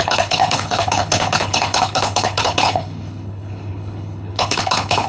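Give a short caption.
Eggs and milk being beaten by hand in a plastic mixing bowl.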